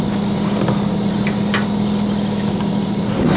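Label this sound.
water tank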